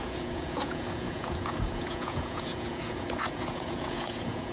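A small cardboard box being handled and opened by hand: scattered faint clicks, taps and scrapes of card, over a low steady hum.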